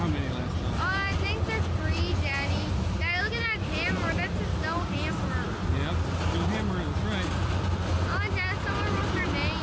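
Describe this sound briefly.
Freight cars of a CSX mixed freight train rolling past at steady speed: a continuous low rumble of steel wheels on rail, with high chirps coming and going over it.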